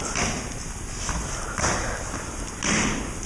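Shoes thudding and scuffing on a wooden stage floor as a person dances, a few separate, irregular knocks over steady room noise.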